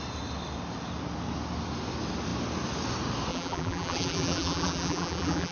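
Road traffic going past on a busy highway: a steady rush of tyres and engine hum that grows louder over the few seconds as a vehicle draws near.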